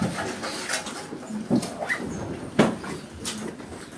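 Small-room sounds of people moving about: scattered light knocks and rustles, the sharpest a little under three seconds in, with a few brief squeaky sounds.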